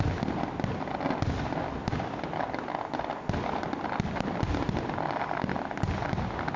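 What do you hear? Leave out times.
Fireworks display: a dense, continuous run of shell bursts and crackle.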